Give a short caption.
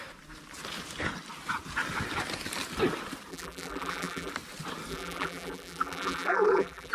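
Ariégeois hunting hounds baying.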